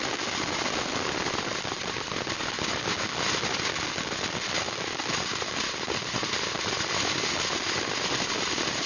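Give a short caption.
Great Grizzly Green Apple fountain firework spraying sparks: a steady hiss thick with fine crackling.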